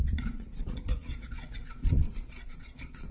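Wire whisk beating thick jalebi batter of maida flour and water in a glass bowl: a rapid, rhythmic scraping and clicking of the wires against the glass, with a couple of louder knocks.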